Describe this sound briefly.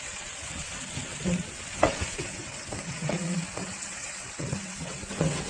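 Chopped green onions sizzling in a little oil in a frying pan, stirred with a wooden spoon that scrapes and knocks against the pan now and then.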